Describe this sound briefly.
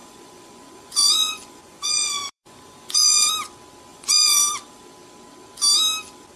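Newborn kitten mewing over and over.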